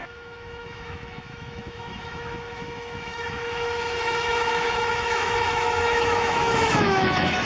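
Indian Railways train horn held in one long steady blast as the train approaches, growing louder, its pitch dropping about six and a half seconds in as the train passes. The rumble of the passing coaches starts right after.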